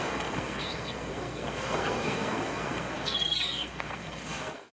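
Water ambience: a steady wash like lapping water or surf, with a few short bird chirps about a second in and again around three and a half seconds. It cuts off abruptly near the end.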